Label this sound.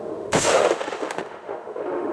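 gunshot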